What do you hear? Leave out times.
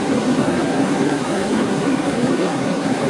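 Steady flight-deck noise of a Boeing 737-800 on short final approach: an even rush of airflow and engine noise that holds unchanged.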